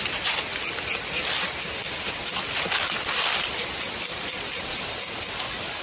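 Rubber-tapping knife shaving a thin strip of bark along the tapping cut of a rubber tree: a run of short, crisp scraping strokes, about two or three a second, that stops about five and a half seconds in.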